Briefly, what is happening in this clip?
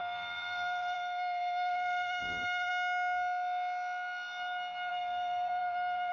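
Federal Signal 2001-130 rotating electromechanical siren sounding a steady single-tone alert. The pitch holds steady while the rotating horn sweeps past.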